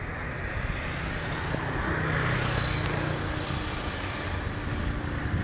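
Road traffic noise: a vehicle passes, its sound swelling and fading about two to three seconds in, over a steady hum of traffic.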